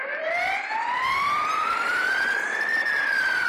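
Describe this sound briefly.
Fire engine siren wailing.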